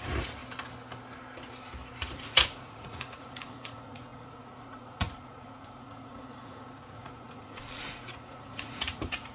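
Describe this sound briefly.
Small clicks and taps of fingers working on a Sony Hi8 camcorder's open tape mechanism while its pinch roller's white retainer clip is pressed into place.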